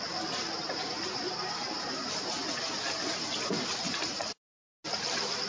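Outdoor forest ambience: a steady high insect drone over a soft hiss, with a few faint clicks. The sound cuts out completely for about half a second, around three quarters of the way through.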